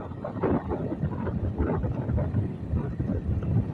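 Road and wind noise of a moving vehicle, with indistinct voices talking throughout.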